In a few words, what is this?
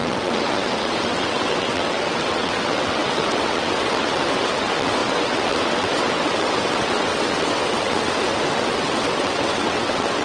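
rushing water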